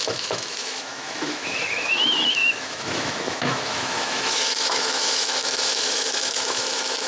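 Kimchi fried rice sizzling in a frying pan, with a spatula stirring and scraping and a few light knocks of kitchenware; a sharp knock about three and a half seconds in. A brief wavering whistle sounds about one and a half seconds in.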